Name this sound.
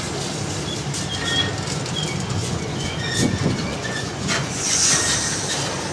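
freight train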